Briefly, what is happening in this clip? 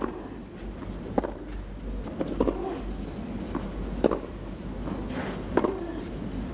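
Tennis rally on a clay court.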